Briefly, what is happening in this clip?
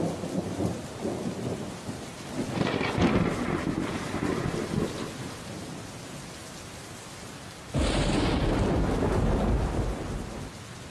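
Steady heavy rain with repeated thunder.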